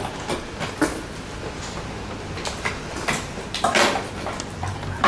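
Small, irregular clicks and taps of fingers handling the wires and components of a bomb-like device, with louder clicks a little past three and a half seconds in and again near the end.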